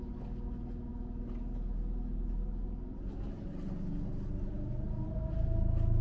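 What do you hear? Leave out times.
Small outboard motor of a moat sightseeing boat running steadily at low speed, with a steady hum.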